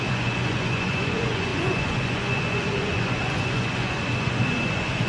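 Steady ventilation-fan hum with a thin, constant high whine, under faint background voices.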